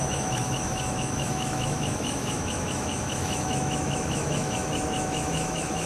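Crickets and other night insects chirring in tall grass: a steady high trill with a chirp pulsing about five times a second, over a low steady hum.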